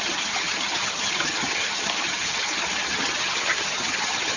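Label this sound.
spring water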